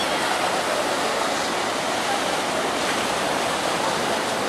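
Sea surf washing onto a sandy beach: a steady, even rushing hiss of small breaking waves.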